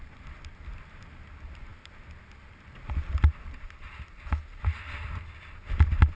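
Snowboard hissing through powder snow with a low wind rumble on the helmet camera's microphone, broken by several sharp knocks and thumps from about two and a half seconds in, the loudest near the end.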